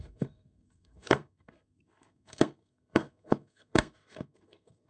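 Blue butter slime being squeezed and poked by hand in its plastic tub, giving a series of sharp, sticky pops and clicks, about eight of them at irregular intervals.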